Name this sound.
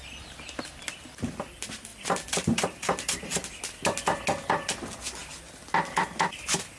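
cleaver chopping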